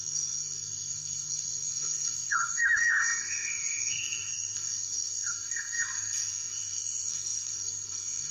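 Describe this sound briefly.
A steady, high-pitched chorus of insects with birds chirping over it: many short calls, some falling quickly in pitch, a few of them loud, and a lower call that drops in pitch late on.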